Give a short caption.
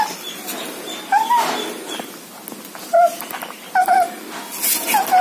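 German Shepherd puppies whimpering: a string of short, high whines, some bending up and down, with a few sharp clicks among them.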